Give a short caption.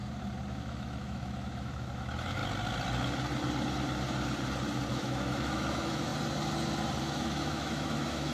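Yanmar rice combine harvester's diesel engine running steadily under load while it cuts and threshes rice.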